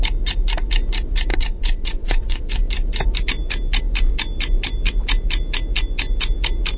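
Rapid, even ticking, about six ticks a second, picked up through a piezo contact microphone, over a steady low mains hum.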